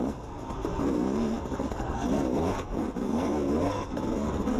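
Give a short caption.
Dirt bike engine running hard under the rider, its pitch wavering quickly up and down as the throttle is worked over the rough trail.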